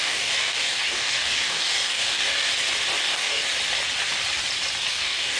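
Whole mojarra fish frying in a pan of hot oil: a steady sizzle with faint small pops of spattering oil.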